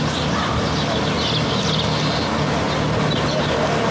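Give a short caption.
Birds chirping and calling, including runs of a short repeated lower call, over a steady low hum of road traffic.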